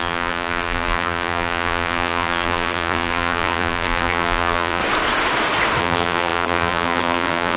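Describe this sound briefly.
Steady outdoor background hiss, even and unbroken, with a few faint high chirps and light ticks.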